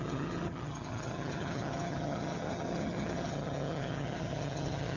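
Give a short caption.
Lawn mower's small engine running steadily.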